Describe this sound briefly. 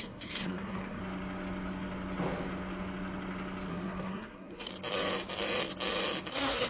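Metal lathe turning a brass bolt while a single-point tool cuts its thread.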